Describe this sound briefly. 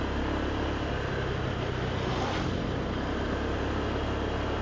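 Motorcycle engine running steadily under way.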